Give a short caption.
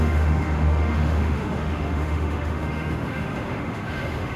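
Loaded freight train of rock-filled gondolas rolling past at close range: a steady rumble and clatter of steel wheels on rail.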